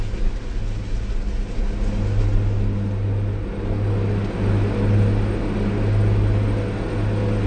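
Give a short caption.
Vehicle engine running with a steady low hum, heard from inside the cab while driving.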